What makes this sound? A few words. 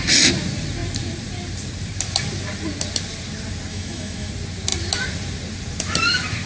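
computer mouse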